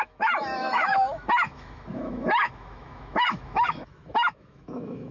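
Chihuahua barking again and again in short, sharp yips at a stranger outside the car, with a drawn-out whining call about half a second in.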